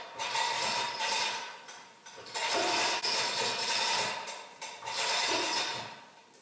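Hand-operated chain hoist being worked, its steel chain rattling and clinking through the hoist in four bursts of about a second each while it holds a heavy cast-iron lathe bed.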